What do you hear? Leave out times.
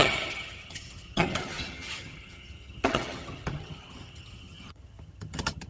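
Scattered knocks, clicks and a key jangle.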